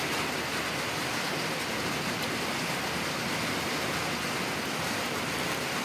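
Heavy rain falling, a steady, even hiss with no breaks. A voice cuts in briefly right at the end.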